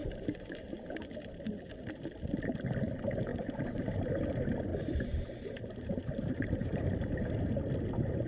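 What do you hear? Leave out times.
Muffled underwater noise through a dive camera's housing.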